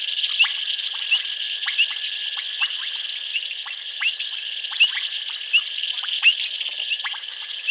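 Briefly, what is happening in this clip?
Night chorus of frogs and insects.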